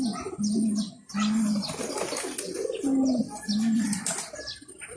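Domestic racing pigeons cooing: short, low notes that dip at the end, in two runs of about three coos each, the second run starting about three seconds in.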